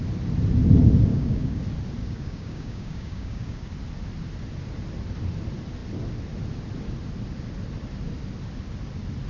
Moabit, Berlin, Germany - Moabit gets struck by lightning
Beside the lightning that struck this quartiers backyard while a thunderstorm passes Berlin, you hear the permanent rumbling sound of thunder from far away and rain noises with increasing volume
1 July 2012